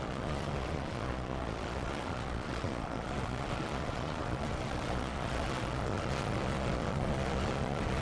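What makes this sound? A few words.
outboard motor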